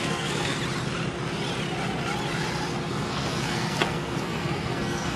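Electric motors of 1/10-scale short course RC trucks whining as they race, the pitch rising and falling with throttle. There is a single sharp tap about four seconds in.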